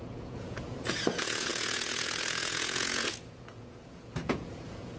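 Impact wrench running a bolt down on the halves of a wheel, one burst of about two seconds, with a few sharp clicks from handling the tool and wheel before and after it.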